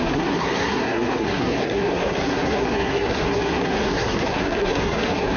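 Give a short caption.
Freight train of steel coal hopper cars rolling past at speed: a steady rumble of wheels on rail with clickety-clack over the rail joints.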